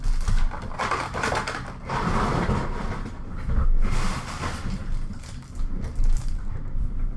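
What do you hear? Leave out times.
Foil trading-card pack wrappers being torn open and crinkled by hand, an irregular run of tearing and rustling, with a few sharper crackles.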